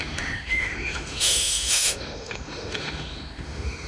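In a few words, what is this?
birds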